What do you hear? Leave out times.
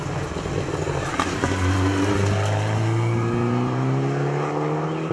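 Mitsubishi Lancer Evolution rally car's turbocharged four-cylinder engine accelerating hard past and away.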